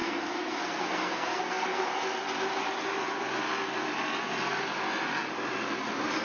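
A field of race trucks running at speed around a short oval, several engines blending into one steady sound.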